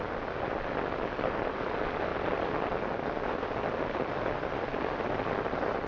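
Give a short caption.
Torrential rain pouring onto a city street and pavement: a dense, even hiss of drops that holds steady throughout.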